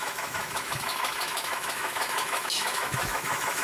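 Linemar toy steam engine running under steam, its small cylinder and flywheel making a rapid, even beat. A single sharp click about two-thirds of the way through.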